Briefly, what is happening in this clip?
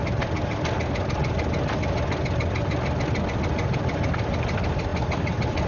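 Narrow-gauge diesel locomotive running steadily under way: a constant low engine drone with frequent irregular sharp clicks and rattles over it.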